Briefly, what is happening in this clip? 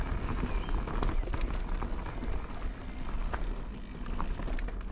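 Specialized Kenevo Comp e-mountain bike ridden fast over a dirt forest trail: tyres rolling over dirt and leaves, with frequent small clicks and rattles from the bike, under a steady rumble of wind on the action camera's microphone.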